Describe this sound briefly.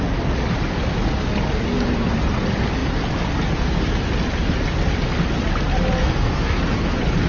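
Water splashing and trickling steadily from tiered garden fountains.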